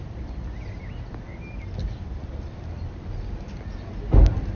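A few faint bird chirps over a low steady rumble, then one sharp thump about four seconds in, the loudest sound.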